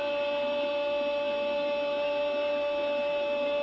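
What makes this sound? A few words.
commentator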